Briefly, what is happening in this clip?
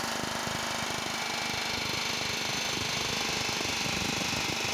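Pneumatic riveting hammer rattling rapidly and without a break against a steel wagon bogie frame, driving rivets for a riveted joint.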